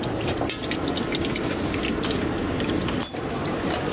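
Fritters deep-frying in a large wok (kadai) of hot oil: a steady sizzle with fine crackling.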